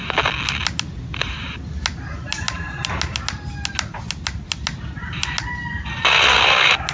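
Happy CS-106 portable radio being tuned across the band: a rapid, irregular run of sharp clicks as the frequency steps, with short bursts of static hiss in between and a louder burst of static about six seconds in.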